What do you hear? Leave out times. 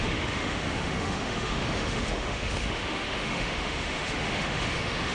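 MetroboardX electric skateboard rolling over a gravel trail on its large rubber tyres: a steady loud rumble and hiss of tyres on loose stones, with wind on the microphone. A faint steady whine runs under it.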